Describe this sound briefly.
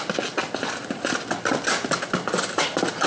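Quick footsteps and soccer-ball touches on an asphalt driveway.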